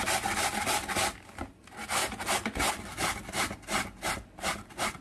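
Peeled raw potato being grated by hand on a plastic grater: a run of rasping strokes, about five a second, a short lull about one and a half seconds in, then the strokes resume a little slower.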